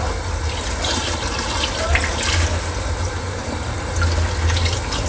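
Water running from a kitchen tap into a stainless steel sink, splashing over squid being rinsed by hand, with a few small clicks. The sound cuts in and cuts off abruptly.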